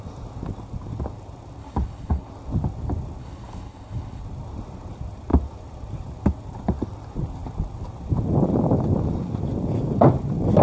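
Kentucky Mountain mare's hooves stepping: scattered light clops and knocks at first, then a run of loud sharp knocks near the end as she steps onto wooden boards.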